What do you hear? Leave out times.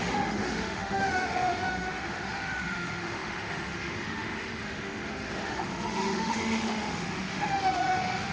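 Several race car engines running and revving as a field of old sedans, Crown Victorias among them, laps the track, with tires skidding through the turns. It is a continuous racket that swells and fades as cars pass.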